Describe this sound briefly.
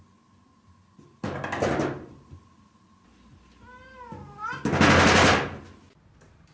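A cat pawing at a wooden sliding glass door, rattling it in its track in three loud noisy bursts with sharp knocks, and a short wavering meow shortly before the last burst.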